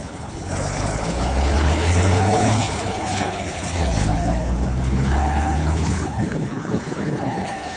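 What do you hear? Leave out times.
MAN 6x6 Dakar rally truck's diesel engine working hard as it passes: its pitch climbs, drops.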